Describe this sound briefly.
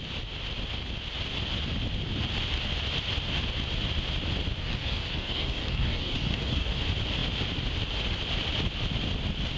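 Wind buffeting the microphone aboard a moving boat, over a steady rush of the boat's engine and water.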